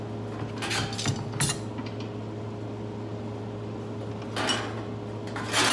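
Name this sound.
hammer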